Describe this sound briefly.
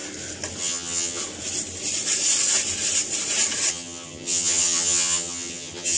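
Soft rustling and rubbing of hands working through hair, coming and going several times over a faint low hum.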